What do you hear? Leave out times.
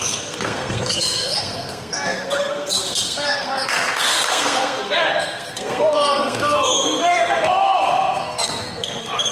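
Basketball dribbled on a hardwood gym floor, with scattered players' shouts echoing in a large gymnasium.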